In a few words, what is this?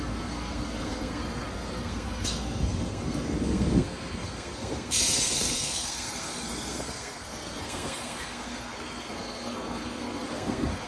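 train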